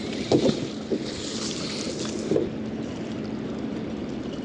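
Strong wind buffeting the microphone over choppy water lapping against a small boat, with a few light knocks about half a second, one second and two and a half seconds in.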